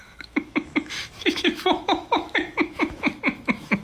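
A woman laughing hard in a fast run of short, falling 'ha' bursts, about five a second, starting about half a second in.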